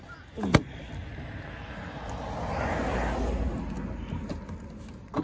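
Sharp plastic snap about half a second in as a plastic cover is pried off an LED headlight bulb unit, with a smaller click near the end. Between them a rush of noise swells and fades over a few seconds.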